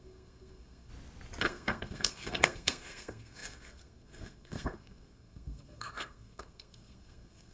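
Close-miked handling of an unboxed smartwatch and its packaging: a quick run of sharp clicks and rustles about one and a half seconds in, then scattered softer taps and rustles.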